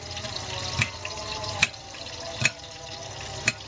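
Knife cutting a piece of hard palm sugar over a ceramic plate: five sharp clicks about a second apart, each with a short ring, over a steady low hum.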